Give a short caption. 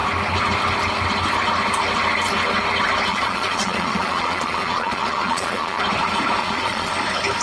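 Metal lathe running, its scroll chuck spinning a rectangular part while a boring bar cuts inside the bore: a steady cutting hiss over the lathe's drive hum, with scattered faint ticks.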